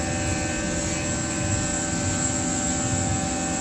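Tormach 1100MX CNC mill running a finishing contour pass under flood coolant: a steady machine hum with several constant tones over the hiss of the coolant.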